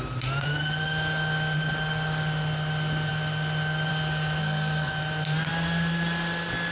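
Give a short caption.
Small motor of a portable bladeless mini fan whining.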